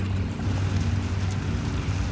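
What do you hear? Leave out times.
Water splashing steadily from the bubbler jets of a small decorative fountain pool, over a steady low rumble.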